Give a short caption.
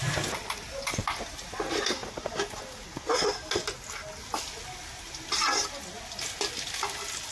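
Metal spoon scraping and clinking in a steel kadai as fried potato slices and onion are scooped out into a bowl, in irregular strokes over a light sizzle of hot oil.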